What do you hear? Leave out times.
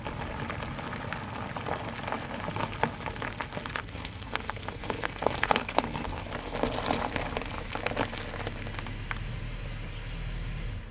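Tyres of a Mercedes-Benz S-Class crunching and popping over gravel as the car rolls slowly along a gravel track.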